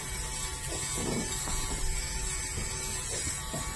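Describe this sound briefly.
Dafko electric fabric shaver (lint remover) running steadily with a high whine, shaving pilled lint off a fabric sofa.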